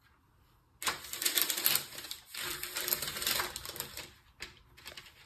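Parchment paper crinkling as it is pressed and smoothed by hand into a metal baking sheet, starting about half a second in and going on for about three seconds, then a few lighter rustles near the end.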